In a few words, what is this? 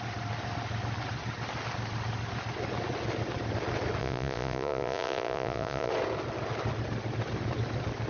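train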